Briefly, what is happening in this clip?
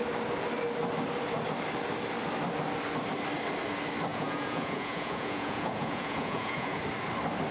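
A passenger train of 25T coaches hauled by an SS8 electric locomotive passes through the station without stopping. Its wheels run loud and steady over the rails.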